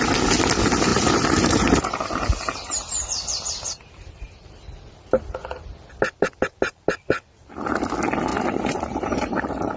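Campfire crackling and hissing with a few short bird chirps. After a quiet moment, a knife chops garlic on a wooden board: one tap, then a quick run of about eight. Then a fire crackles again.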